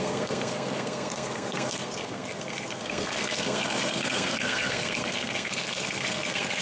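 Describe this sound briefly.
Pieces of fish sizzling and crackling in hot oil in a frying pan, a steady fizz full of small pops.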